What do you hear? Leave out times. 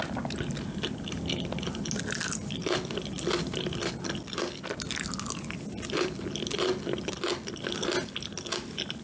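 Close-miked chewing and biting of rose tteokbokki, chewy rice cakes and fish cakes in a creamy sauce, with many short wet mouth clicks and smacks.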